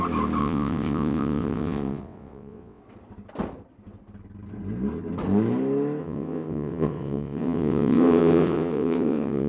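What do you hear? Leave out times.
Nissan Silvia S14's SR20 four-cylinder engine, heard from inside the cabin, revving hard with its pitch swinging up and down as the car is drifted, over a steady tyre squeal.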